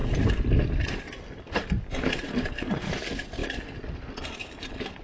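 Hardtail mountain bike clattering over rough dirt trail: quick, irregular metallic clinks and rattles over the rumble of the tyres.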